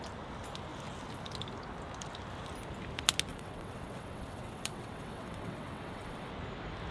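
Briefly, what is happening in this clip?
A few knocks and clinks, like cooking gear being handled.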